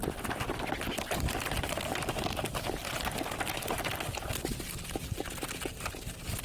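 Wet cloth scrubbing soapy foam over a motorcycle's fuel tank and handlebar grip, a dense run of small crackles and squelches that keeps up throughout.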